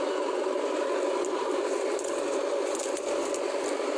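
JCB backhoe loader's diesel engine running steadily, with a few light rattling clicks from the machine.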